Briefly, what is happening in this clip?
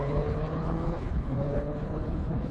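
Triumph Street Triple S 660 three-cylinder engine on its stock exhaust, accelerating.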